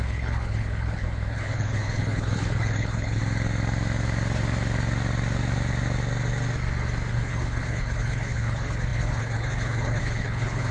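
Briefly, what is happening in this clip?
Triumph Bonneville T120's parallel-twin engine running steadily under way, its pitch shifting a few times as the throttle changes.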